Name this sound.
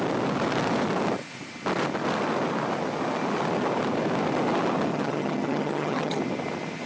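wind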